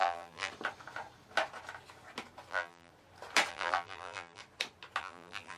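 Hard plastic parts of a vacuum cleaner's handle housing and switch clicking and knocking as they are handled and fitted together by hand, in an irregular series of short clicks.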